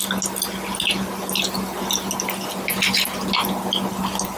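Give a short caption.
Eating crunchy tacos and nacho chips: scattered crunches, snaps and mouth clicks of chewing.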